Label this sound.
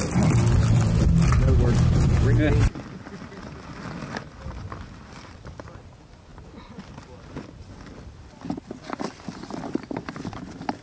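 handling noise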